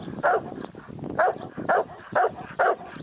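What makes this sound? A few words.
dog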